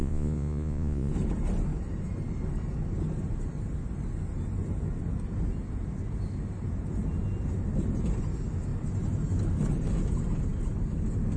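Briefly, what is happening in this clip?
Steady low rumble of a moving vehicle, engine and road noise together.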